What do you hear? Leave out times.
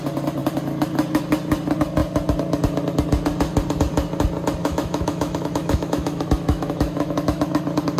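Suzuki LT500R Quadzilla's 500 cc two-stroke single running through a Dr. Q exhaust on the freshly built engine's first start-up, a fast, even beat of firing pulses at steady revs.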